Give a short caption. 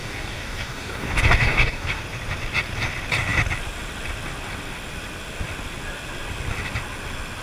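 Wind rumbling on the microphone of a moving bicycle, with several bursts of rapid ticking from the bicycle.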